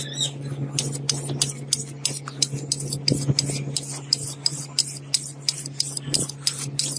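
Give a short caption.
A sharpening stone scraped in repeated strokes along the edge of a steel sword blade.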